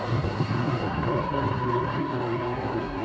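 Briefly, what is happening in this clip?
Sur-Ron Light Bee electric dirt bike under way: the motor and chain drive whine in several tones, sagging slightly in pitch, over a steady hiss of tyres on wet pavement.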